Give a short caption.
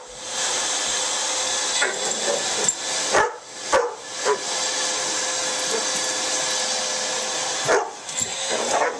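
Chocolate Labrador barking in short bursts, in three clusters, at a running upright vacuum cleaner. The vacuum's motor keeps up a steady rushing hum underneath.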